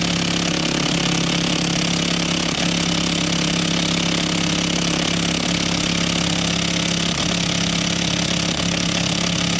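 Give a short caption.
Half-inch impact gun hammering steadily on a T50 Torx bit, on a steering-wheel bolt that barely turns because it is seized with too much Loctite thread locker.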